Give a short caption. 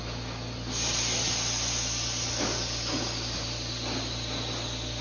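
Hypoxic air generator running: a steady compressor hum with a hiss of air.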